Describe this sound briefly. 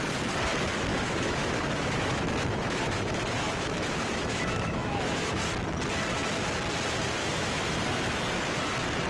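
Steady, loud wind noise rushing over the microphone of a camera on a motorcycle riding at speed, drowning out the engine.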